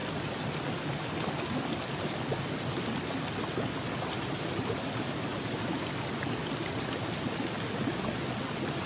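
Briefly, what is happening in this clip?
Virgin River flowing: a steady, even rush of running water.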